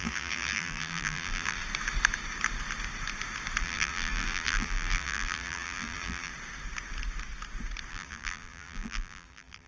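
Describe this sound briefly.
Mountain bike tyres rolling fast on a wet surface, hissing and spraying water, with the bike clattering and clicking over bumps and a low rumble underneath.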